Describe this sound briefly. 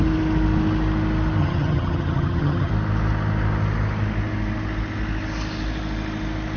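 Case skid steer's diesel engine running steadily, with a steady whine on top, as the bucket is tilted from the joystick.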